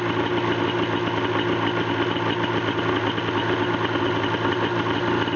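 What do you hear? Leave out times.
Freshly rebuilt two-stroke engine of a Polaris TX-L 440 snowmobile idling steadily with the hood open, through its expansion-chamber exhaust.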